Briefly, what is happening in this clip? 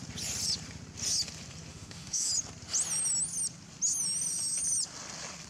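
Infant long-tailed macaque crying in distress.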